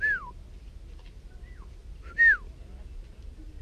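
Two short whistled calls about two seconds apart, each a quick rise and then a fall in pitch, with a fainter similar call between them.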